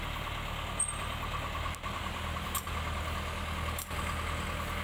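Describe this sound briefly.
Massey Ferguson 2168 combine harvester running steadily.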